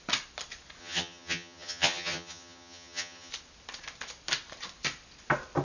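A tarot deck being shuffled and handled by hand: a quiet run of short, irregular card snaps and slaps.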